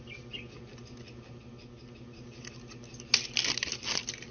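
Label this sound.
plastic bag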